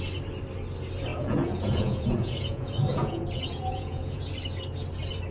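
Small birds chirping over and over, with water poured in a thin stream from a glass jug into a glass jar of jackfruit and jaggery, under a steady low hum.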